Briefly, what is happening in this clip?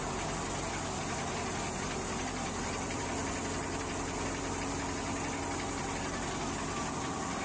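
Vardhman five-fan, basket-fed multicrop thresher running steadily while threshing paddy: a dense, unbroken machine noise from the drum and fans, with a low engine-like hum beneath.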